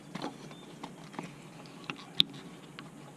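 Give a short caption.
Hands and tools working on the rubber radiator hose and plastic air intake duct in a car engine bay: scattered clicks and knocks of parts being handled.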